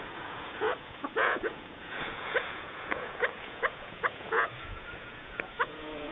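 Chukar partridges calling: a run of short, sharp call notes, evenly spaced about two or three a second through the middle, mixed with a few longer calls.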